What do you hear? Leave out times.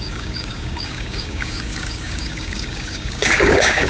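A largemouth bass strikes a topwater lure at the surface.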